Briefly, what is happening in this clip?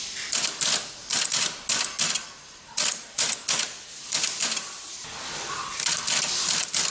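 Vintage manual typewriter being typed on: quick runs of sharp key strikes with short pauses between them.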